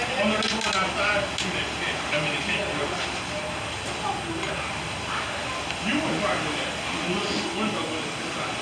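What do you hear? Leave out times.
Indistinct voices of people talking in the background over a steady hum.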